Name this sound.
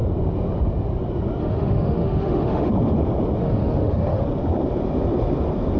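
water slide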